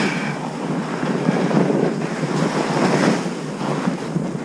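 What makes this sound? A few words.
skis on snow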